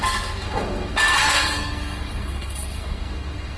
高雄火車站, 三民區 Kaohsiung City - Construction sound
At the station square, Construction sound